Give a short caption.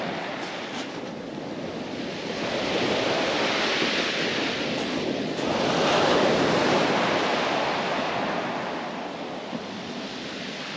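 Surf breaking and washing up a shingle beach, swelling and falling with each wave, with wind on the microphone.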